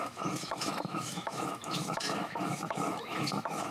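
Wet hands handling and rinsing raw catfish pieces: irregular splashing and sloshing of water with many short wet slaps and clicks as the pieces are moved onto a tray.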